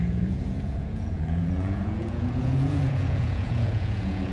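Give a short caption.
Car engine running while driving slowly. Its pitch climbs and drops several times.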